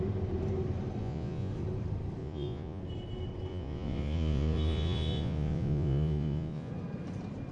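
Road traffic: a motor vehicle's engine runs as it goes by, swelling to its loudest about four and a half seconds in and fading after, with a few brief high-pitched tones.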